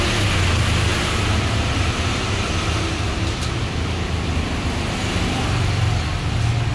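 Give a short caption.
A steady low rumble under an even hiss, with no clear source.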